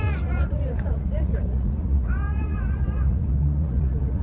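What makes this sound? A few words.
cries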